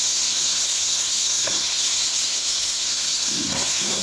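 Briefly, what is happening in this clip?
Onions, tomatoes and squash sautéing in hot oil in a metal wok: a steady sizzle, with a few soft knocks as cubes of squash are dropped into the pan.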